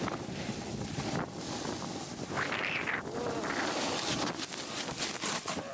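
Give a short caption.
Wind buffeting the microphone of an iPod Touch carried downhill on a snowboard, mixed with the rough scraping of board edges on hard-packed snow.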